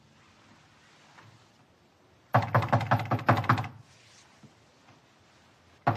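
Rapid knocking on a wooden panelled door, in two rounds: a quick run of knocks lasting over a second about two seconds in, then another run near the end.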